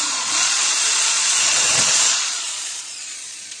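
Power drill with a half-inch spade bit boring a hole through the plastic wall of a gas can; the motor runs steadily at first and turns quieter about two and a half seconds in.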